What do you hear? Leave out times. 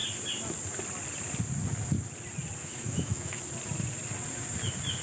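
Insects droning steadily at a high pitch.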